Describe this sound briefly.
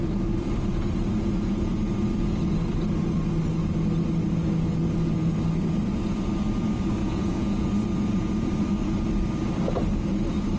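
Steady engine and airflow drone heard inside the cabin of a Boeing 777-300ER with GE90 engines: a low rumble carrying a few constant hums, with no sudden changes.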